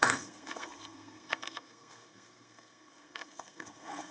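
A few light clicks and taps from handling small tools at a bench: one sharper click just after the start, a small cluster about one and a half seconds in, and a few more near the end.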